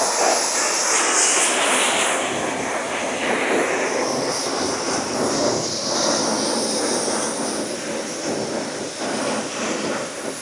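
Self-serve car wash high-pressure wand spraying water against a car's bodywork, a steady hiss that swells and dips as the spray moves over the panels.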